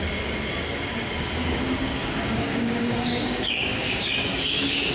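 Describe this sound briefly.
Singapore MRT train running past, with a rumble and a low motor tone that glides in pitch.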